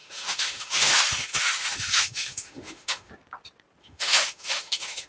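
Wrapping rustling and crinkling as raw pounded chicken cutlets are unwrapped and laid on a cutting board. It comes in irregular bursts, the loudest about half a second in and again about four seconds in, with small handling ticks between.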